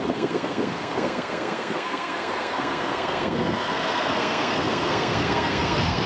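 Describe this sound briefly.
Boeing 747-8 freighter landing.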